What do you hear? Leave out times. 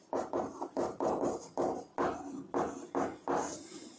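Chalk writing on a chalkboard.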